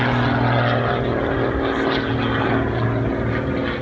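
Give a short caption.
Propeller engine of a single-engine aerobatic plane droning overhead.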